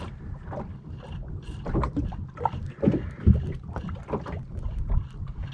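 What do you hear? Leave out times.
Water slapping against the hull of a small fishing boat at sea: irregular slaps and knocks over a low rumble.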